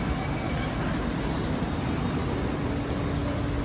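Steady rumble and hum of a Kawasaki C751B MRT train standing at the platform with its doors open, a steady low hum joining about two and a half seconds in.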